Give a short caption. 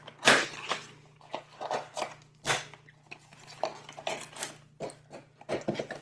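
Cardboard boxes being handled, opened and set down on a wooden table, with packaging rustling as a foil-wrapped chocolate bar is taken out: an irregular string of knocks, scrapes and rustles.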